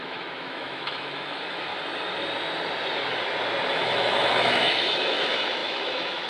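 Single-decker bus driving past close by. Its engine and tyre noise swells to a peak about four and a half seconds in, then fades as it moves away.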